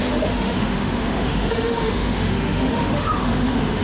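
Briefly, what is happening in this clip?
Outdoor ambience of birds calling now and then with short arching whistles and quick high chirps, over a steady low rumble and hum.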